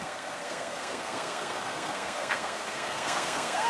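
Surf breaking and washing up the sand in a steady rushing hiss. About three and a half seconds in, a short high-pitched call rises, holds and falls away.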